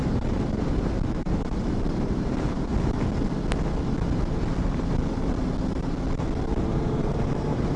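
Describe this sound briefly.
Honda CB500X parallel-twin engine running steadily at highway cruising speed, its note drifting slightly with the throttle, under constant wind and road noise from riding.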